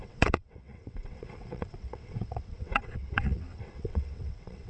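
Choppy water lapping with wind rumbling on the microphone. A sharp knock about half a second in is the loudest sound, and a couple of lighter clicks follow around three seconds in.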